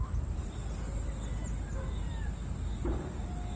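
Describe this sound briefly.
Outdoor ambience: scattered short bird chirps over a low, steady rumble.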